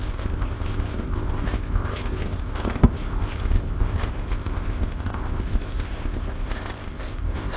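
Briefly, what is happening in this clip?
Footsteps on pavement, many short sharp steps, over a steady low rumble of wind on the microphone.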